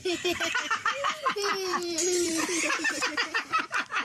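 People laughing in quick bursts, with one voice drawn out in a long wavering sound partway through.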